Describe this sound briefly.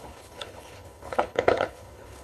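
Paper rustling and pages flicking as a paper booklet is handled close to the microphone, in a few short clusters.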